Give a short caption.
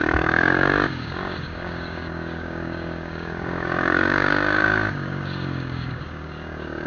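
2003 Honda 400EX ATV's single-cylinder four-stroke engine with a White Bros aftermarket exhaust, under way and revving up and down. It has three louder throttle surges.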